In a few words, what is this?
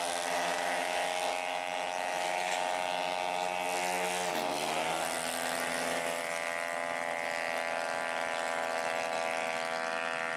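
motor scooter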